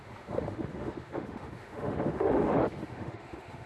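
Wind buffeting the microphone over the wash of sea surf against a rocky shoreline, coming in uneven surges with the loudest about two seconds in.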